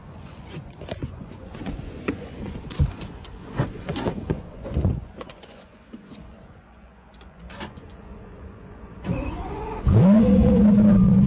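Lamborghini Aventador V12 with a Gintani F1 aftermarket exhaust starting about nine and a half seconds in: a sudden loud flare of revs that rises and then steadies into a loud, even running note. Before it, scattered clicks and knocks.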